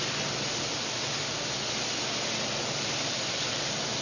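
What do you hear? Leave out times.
Steady rushing of running or spraying water on a rug wash floor.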